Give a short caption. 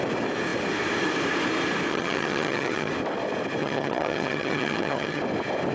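Container freight train's loaded flat wagons passing at speed close by, a steady rumble and clatter of wheels on rails. A steady high-pitched ringing runs over it.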